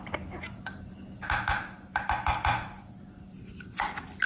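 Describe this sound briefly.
Kitchen utensils and dishes being handled, giving a run of scattered knocks and clinks against bowls and a pan.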